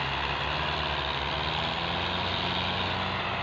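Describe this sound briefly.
Belarus tractor's diesel engine running hard and steady under heavy load, pulling a fully loaded sugarcane trolley that is stuck in the field.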